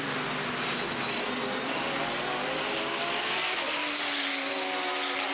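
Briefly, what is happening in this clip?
Race car engines passing one after another in a continuous stream, several engines overlapping, each pitch rising and falling as a car comes and goes.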